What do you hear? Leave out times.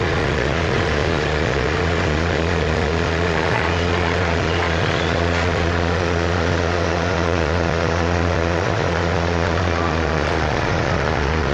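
Diesel semi-truck engine idling steadily close by.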